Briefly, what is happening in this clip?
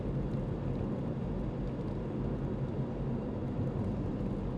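Car engine and tyre noise heard from inside the moving car's cabin, steady throughout, with the engine note shifting in pitch a few times.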